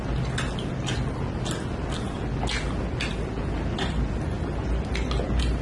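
Mouth sounds of chewing soft fried egg: irregular wet clicks and lip smacks, one or two a second, with a sharper click about four seconds in.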